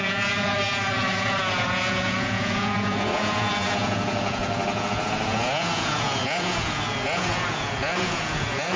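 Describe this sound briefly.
A race-tuned Yamaha F1ZR two-stroke motorcycle being ridden hard around the circuit. The engine pitch climbs through each gear and drops at the shifts and corners, over and over.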